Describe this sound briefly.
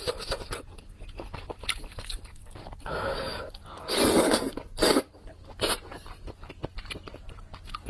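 Close-miked eating of noodles.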